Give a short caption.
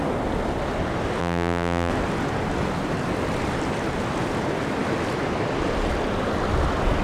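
Shallow surf washing over sand: a steady rush of foaming water.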